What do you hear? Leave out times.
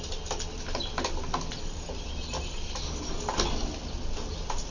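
Pet budgerigars in their cage: faint scattered chirps and light clicks of feet and beaks on bars and perches.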